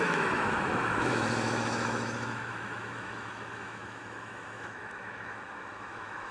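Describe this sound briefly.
1953 Mercury Monterey's 4.2 L flathead V8 driving past.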